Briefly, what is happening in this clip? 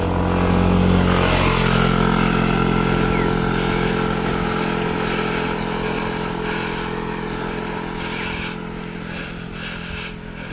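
Small motor scooter approaching from behind and passing close, its engine running steadily.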